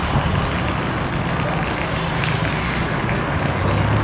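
Steady low rumble of a diesel engine running at idle, from heavy equipment such as the backhoe working at the collapsed wall.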